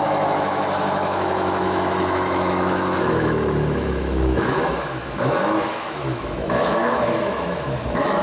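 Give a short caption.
2018 BMW M5 (F90) 4.4-litre twin-turbocharged V8 running through its M sport exhaust while parked.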